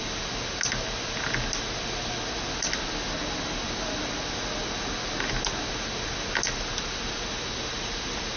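About seven scattered, irregular clicks from a computer mouse and keyboard over a steady hiss.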